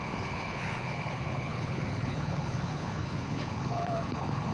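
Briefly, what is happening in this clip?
Steady outdoor background noise with faint, thin high calls in the background.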